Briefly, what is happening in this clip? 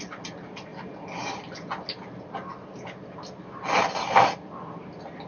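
Close-miked eating of soupy rabokki noodles.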